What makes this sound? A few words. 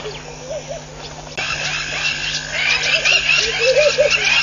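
frog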